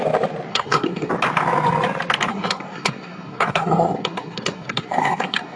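Computer keyboard typing: quick, irregular key clicks, with a brief lull about halfway through before the typing resumes.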